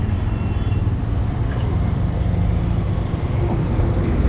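Motorcycle engine idling steadily close by, with road traffic noise behind it.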